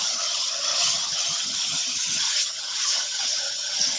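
Compressed-air paint spray gun with a top-mounted gravity-feed cup, hissing steadily as it sprays paint onto sheet steel.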